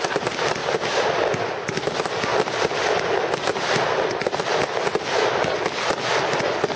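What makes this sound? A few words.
fireworks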